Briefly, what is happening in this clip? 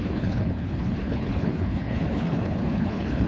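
Freight cars of a manifest train rolling past, steel wheels on the rails making a steady rumble that holds evenly throughout.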